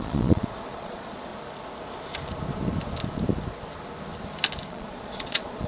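Wind buffeting the microphone, dying down under half a second in, then a quiet stretch broken by a few faint sharp clicks and soft gusts.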